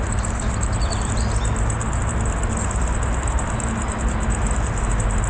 Punto Franco Nord, Trieste, Italy - cricket beats
intense cricket beats near abandoned building, old free harbour Trieste
(Sd702, AT BP4025)
8 September 2013, ~16:00